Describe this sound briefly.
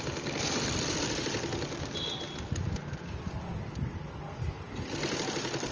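Domestic straight-stitch sewing machine running and stitching in two runs.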